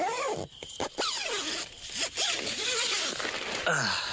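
Tent door zipper being pulled in several quick strokes.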